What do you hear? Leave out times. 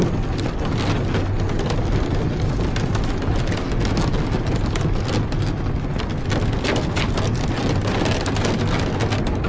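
Wind buffeting the camera's microphone while riding: a steady low rumble with scattered crackles and ticks over it.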